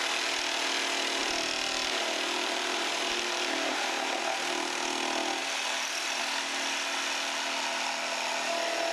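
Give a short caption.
Corded jigsaw running steadily as its blade saws through a sheet of plywood.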